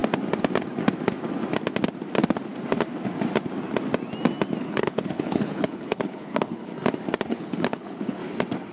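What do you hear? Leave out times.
Fireworks finale.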